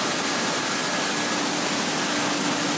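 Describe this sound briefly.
Industrial crate washer running, with a steady rush of wash water spraying and pouring through its rotating stainless-steel drum filter; a faint hum comes and goes.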